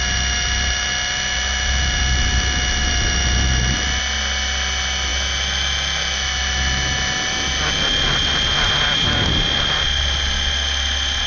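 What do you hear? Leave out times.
Blade 120 SR micro RC helicopter's electric motor and rotor running in flight, heard from a camera mounted on the helicopter itself: a steady whine over a low rumble.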